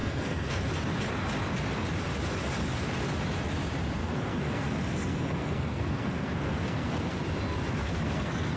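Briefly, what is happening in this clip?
Freight cars of a mixed freight train (hoppers, tank cars, flatcars) rolling past at speed: a steady, loud rumble of steel wheels on the rails.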